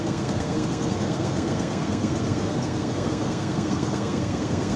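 Steady rumble of heavy diesel engines idling, an even mechanical drone that neither rises nor falls.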